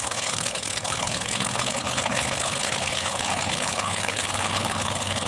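Modified pulling tractor with several engines idling steadily, hitched to the sled at the start line.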